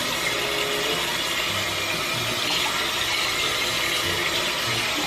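Kitchen faucet running steadily into a stainless steel sink while a bowl is rinsed under the stream.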